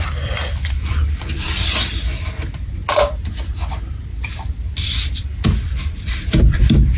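Altered playing cards and paper being handled and slid about on a craft table, rustling, with a click about two and a half seconds in and several knocks near the end as cards are set down.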